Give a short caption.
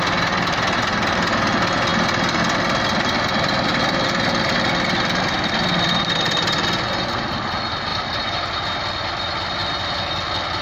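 IMT 577 tractor's diesel engine working while the tractor drags a rear scraper blade through a heap of earth and dung.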